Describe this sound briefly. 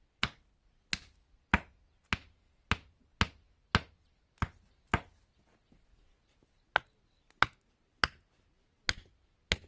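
A hammer driving small wooden stakes into garden soil beside a wooden edging board.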